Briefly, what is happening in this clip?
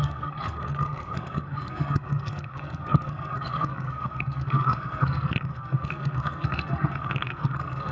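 Track bike riding flat out on a wooden velodrome, heard from a camera mounted on the bike: a steady droning hum from the tyres on the timber boards and the drivetrain, with a rush of air and faint ticking throughout.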